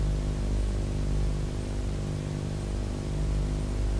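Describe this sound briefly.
Steady low hum with hiss.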